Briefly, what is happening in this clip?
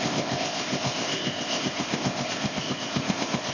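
Allison Model 250 (Rolls-Royce M250) turboshaft engine running steadily: a rushing turbine noise with high whines, one of which slowly rises in pitch.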